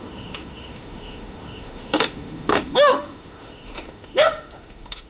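Insects chirping in a steady, evenly repeating pattern, with a few sharp clicks and two short calls that rise and fall in pitch.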